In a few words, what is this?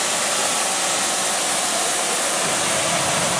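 steam locomotive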